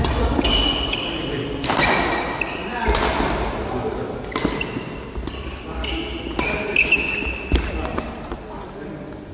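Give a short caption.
Badminton rally: sharp racket strikes on the shuttlecock at an irregular pace, with court shoes squeaking briefly and feet landing on the hall floor, all echoing in a large sports hall.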